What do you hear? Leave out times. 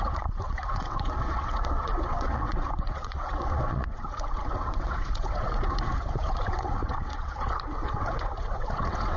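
Underwater sound picked up by an action camera in its waterproof housing: a muffled, steady rush and gurgle of water, heavy in the low end, with a dense crackle of small clicks.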